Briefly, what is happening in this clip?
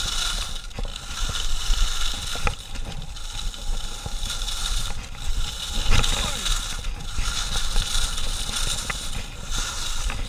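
Skis carving on hard, groomed snow.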